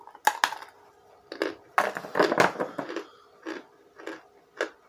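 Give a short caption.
A person biting and chewing hard, chalky chunks of cornstarch: irregular crisp crunches.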